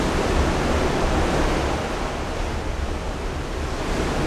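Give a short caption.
Ocean waves washing along the side of a cruise ship under way.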